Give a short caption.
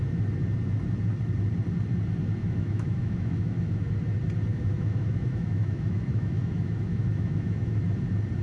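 Steady cabin noise inside a Boeing 777-300 on descent: a low, even rumble of the engines and rushing air, with a faint steady whine above it.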